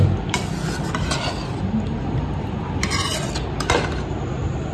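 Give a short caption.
Metal spoon scraping and clinking against a steel kadai as thick chicken curry is scooped out.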